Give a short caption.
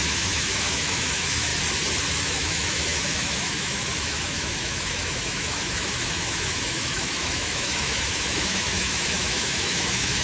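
Heavy water pouring and spraying through a collapsed ceiling into a flooded apartment.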